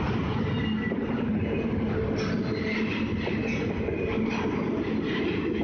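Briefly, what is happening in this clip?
Double-stack container train rolling past: a steady rumble of wheels on rail, with a few sharp clicks as the wheels cross rail joints.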